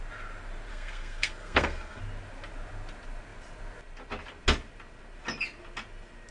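A few scattered knocks and clicks over a low steady hum, the sharpest knock coming a little under four and a half seconds in.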